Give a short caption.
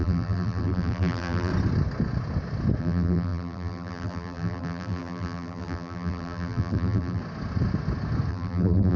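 John Deere tractor engine running under load, driving a rear-mounted Vogel & Noot TST 300 mulcher whose rotor shreds brushy regrowth and soil after stump clearing.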